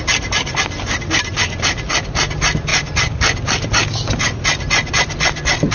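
Knife blade scraping the scales off a whole raw fish in a metal basin, in quick, even strokes, about four a second.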